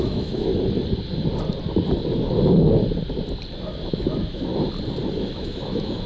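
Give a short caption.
Night insects chirring in a steady high-pitched drone, over which come irregular low rustling and bumping surges as the person moves through the ditch vegetation and handles the camera and crab bag.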